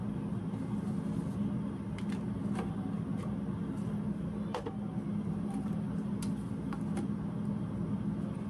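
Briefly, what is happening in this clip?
A steady low machine hum with scattered light clicks and knocks.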